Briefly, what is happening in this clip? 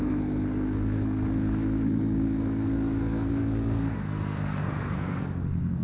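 Enduro dirt bike engine accelerating hard.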